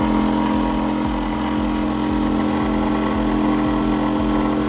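Corded jigsaw running steadily, its blade cutting through a kitchen worktop along the marked sink cutout line.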